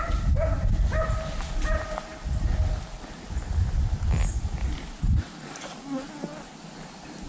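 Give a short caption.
A dog barking repeatedly in the distance, short calls at a steady pitch, with bursts of low rumble on the microphone.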